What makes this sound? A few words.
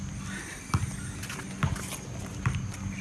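footsteps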